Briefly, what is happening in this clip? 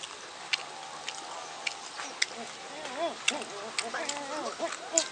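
Fingers clicking and scraping on a steel plate while eating with the hands.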